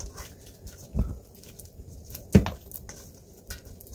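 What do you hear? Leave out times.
Silicone spatula scraping creamed butter around a stainless steel mixing bowl, with soft irregular knocks against the bowl.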